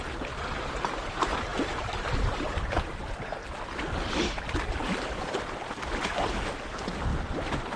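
Small waves lapping and splashing against a rocky shoreline, with many irregular little splashes over a steady wash and a low wind rumble on the microphone.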